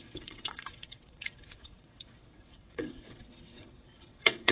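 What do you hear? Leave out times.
Wooden spoon stirring soup in a metal pot: liquid sloshing and dripping, with scattered knocks of the spoon against the pot.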